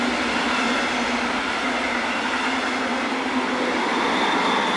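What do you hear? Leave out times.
Electric-hauled double-deck regional train passing close.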